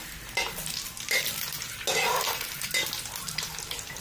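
Whole spices sizzling and crackling in hot mustard oil in a metal kadai, with a metal spatula stirring and scraping against the pan in several sharp clinks.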